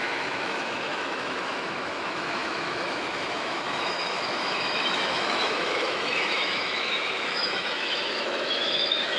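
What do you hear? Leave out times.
Radio-controlled scale model trucks and construction machines driving on a dirt course: a steady mix of small motor and gear noise, with the murmur of a hall full of people behind it.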